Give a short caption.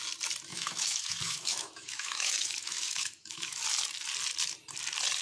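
A bare hand squeezing and kneading raw minced meat in a stainless steel bowl: moist crackling squishes, one squeeze after another with brief pauses between.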